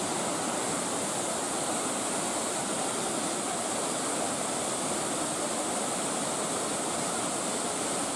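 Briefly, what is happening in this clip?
Shirahige Falls, many streams of water spilling down a rock face into a river: a steady rush of falling water.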